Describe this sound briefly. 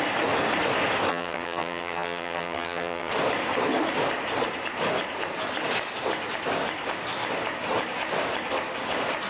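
Inline filling machine running: its pneumatic fill heads and conveyor keep up a steady mechanical clatter of rapid clicks.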